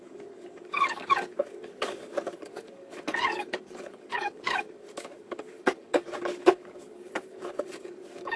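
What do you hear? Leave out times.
Handling clothes inside a metal trunk: soft cloth rustling with scattered light clicks and knocks as things brush and tap against the trunk.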